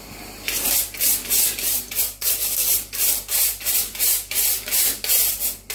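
Stiff-bristled scrubbing brush scrubbing a wet chainsaw chain soaked in soda crystal solution, in quick back-and-forth strokes about three a second, starting about half a second in.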